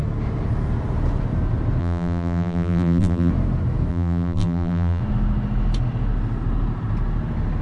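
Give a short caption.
Mercedes-Benz Actros truck driving, with a steady engine and road rumble heard from the cab.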